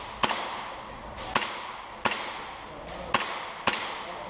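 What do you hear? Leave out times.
Airsoft pistol firing eight shots in four pairs, two shots on each target.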